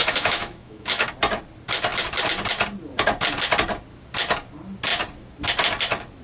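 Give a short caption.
1949 Moskva Model 2 portable manual typewriter being typed on steadily.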